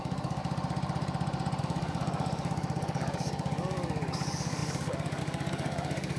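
Small boat engine running steadily at cruising speed, a fast, even putter.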